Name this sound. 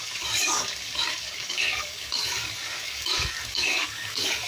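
stirring spoon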